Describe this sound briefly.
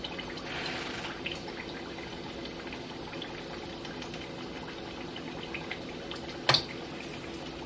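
Egg rolls deep-frying in hot vegetable oil: a steady sizzle with scattered small crackles as the wrappers brown.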